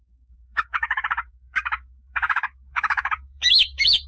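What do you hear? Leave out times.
Female greater green leafbird (cucak hijau) calling, played as a bird-trapping lure: clusters of short, clear chirps repeated quickly.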